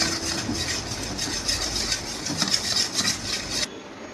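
Metal spoon stirring and scraping around a stainless steel bowl of water and dishwashing liquid, mixing bubble solution, in a quick run of rasping strokes that stops abruptly near the end.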